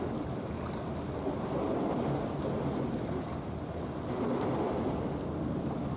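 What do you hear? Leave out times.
Waves washing at the water's edge, with wind noise on the microphone.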